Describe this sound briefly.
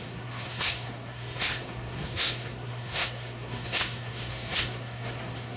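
Kimbap being made by hand.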